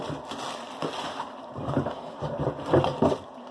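Handling noises as a parcel is unpacked and its contents moved about, with scattered knocks and two sharp thumps close together about three seconds in.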